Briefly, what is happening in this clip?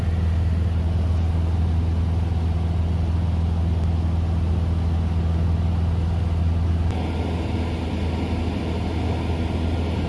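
Cessna 172's piston engine and propeller running at steady cruise power, a loud, even drone heard from inside the cabin.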